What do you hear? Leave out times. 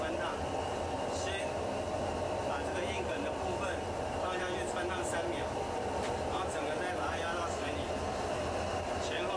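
Steady, loud rumble of a commercial kitchen stove with a large wok of water at a rolling boil on it, and a man talking over the noise.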